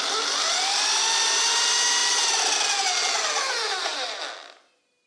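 Electric drill, mounted in a homemade sharpening rig, switched on: its motor whine rises quickly to speed, runs steadily for about four seconds, then falls away as it winds down and stops.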